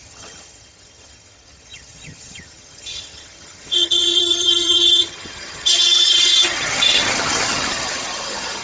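Car horn sounding twice, a long blast of over a second and then a shorter one, as a car approaches. The car then passes close by with a swell of road noise that fades away.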